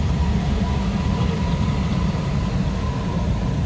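Loud, steady rush and rumble of air streaming past an ASK 21 glider's cockpit during aerobatic manoeuvres, with a faint thin steady tone above it.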